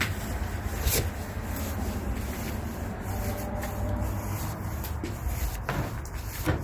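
Paint roller on an extension pole rubbing stain onto wooden deck boards, with a few light knocks as the roller meets the tray. A low steady rumble runs underneath.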